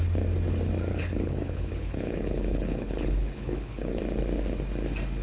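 Domestic cat purring while being stroked, the purr swelling and easing in cycles of a second or so with each breath.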